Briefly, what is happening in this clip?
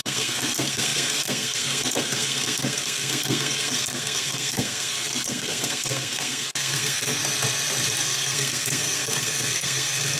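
K'NEX plastic helix lift mechanism running: a dense, continuous clatter of rapid clicks from its plastic gears and moving parts as it lifts balls.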